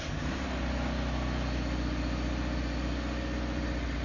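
2017 Subaru Impreza's 2.0-litre flat-four engine settling into a steady idle just after starting. The owner says the car may have a broken PCV valve and lists a rough idle among its symptoms.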